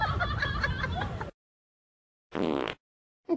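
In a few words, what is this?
laughter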